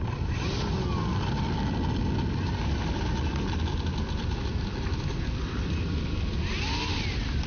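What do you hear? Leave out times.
Electric motor and propeller of a Top Flite P-40 RC model plane whining, the pitch gliding up and down with the throttle.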